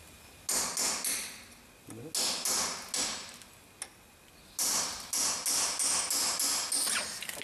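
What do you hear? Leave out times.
Socket ratchet clicking in short bursts of quick clicks, with pauses between them, as it winds out the stub axle retaining bolts on a front swivel hub.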